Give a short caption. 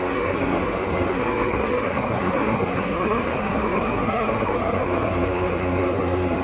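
Ship's engine-room machinery running.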